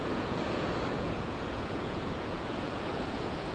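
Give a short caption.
Ocean surf washing in and out around the feet, a steady rush of breaking waves and foam.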